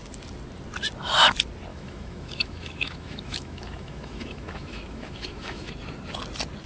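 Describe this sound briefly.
Close-miked mouth sounds of a man biting and chewing flaky roti canai topped with fried egg.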